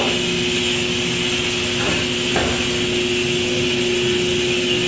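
Shower spray running steadily, an even hiss of falling water, with a low steady hum beneath it.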